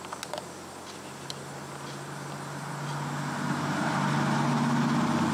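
A motor vehicle passing, its engine hum and road noise growing steadily louder from about one and a half seconds in and peaking near the end. A couple of sharp clicks come about half a second in.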